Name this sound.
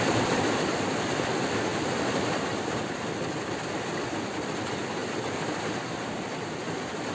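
hiss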